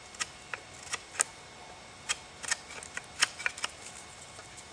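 Silver Fox Bushcraft Knife cutting into a wooden spoon blank: a series of short, faint knife cuts and scrapes at an uneven pace, stopping about four seconds in.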